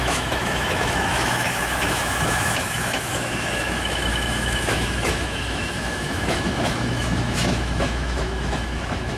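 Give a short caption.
Ex-DB class 614 diesel multiple unit passing close by: its diesel engines running under load with a steady high whine, and its wheels clicking over rail joints as the cars go past.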